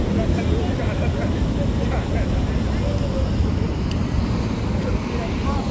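Steady low rumble of city traffic around an open square, with people's voices faintly in the background.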